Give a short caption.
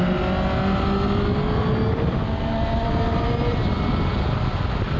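Honda CBR1000RR Fireblade's inline-four engine heard from the rider's seat, its pitch climbing and dropping several times as the throttle is opened and closed.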